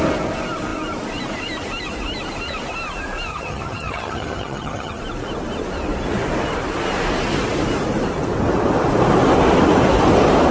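Ocean waves washing in on a soundtrack, swelling towards the end, with a run of quick high chirps in the first half.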